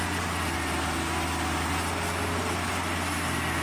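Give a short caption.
Diesel engine of a Komatsu D58E crawler bulldozer running steadily under load as it pushes soil with its blade.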